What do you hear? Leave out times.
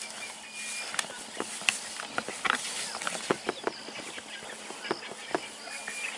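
Two bushbuck rams fighting with locked horns: scattered clicks and knocks of horn on horn and scuffling in dry grass.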